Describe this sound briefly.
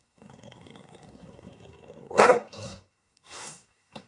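English bulldog growling and giving short gruff barks.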